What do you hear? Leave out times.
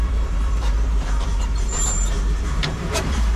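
A bus's diesel engine running under load, heard from inside the driver's cabin as a loud low drone.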